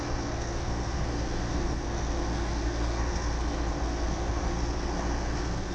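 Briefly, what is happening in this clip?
Orlyval VAL automated light-metro train running at speed on its rubber tyres, heard from inside the car: a steady rumble of tyres on the guideway with a constant hum.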